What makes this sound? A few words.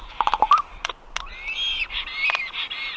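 raven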